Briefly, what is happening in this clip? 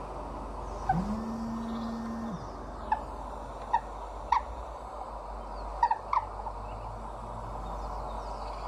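Bird calls.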